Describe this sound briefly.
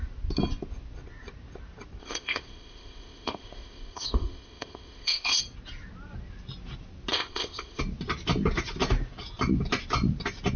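Hand tools clinking on the steel parts of a tractor's front wheel hub as it is taken apart. A few sharp, ringing clinks come first.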